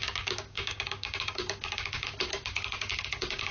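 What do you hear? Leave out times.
Steady, fast typing on a mechanical keyboard fitted with stock Neapolitan Ice Cream switches and GMK doubleshot keycaps in a Rama Kara case: a continuous run of quick keystroke clacks.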